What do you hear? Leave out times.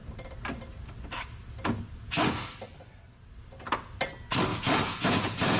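Ratchet wrench being worked back and forth on a car's rear bolts, clicking in short bursts, mixed with metallic knocks of the socket and tools.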